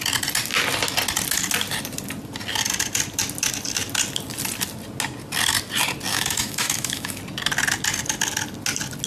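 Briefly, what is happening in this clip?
A knife blade shaving thin curls off a hard, dry bar of vintage soap, the flakes crackling and crunching as they break away.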